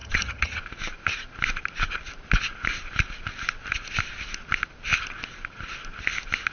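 Irregular clicks, knocks and scrapes from a cat-mounted GoPro as the cat moves over weathered wooden planks, with one sharp knock about two seconds in.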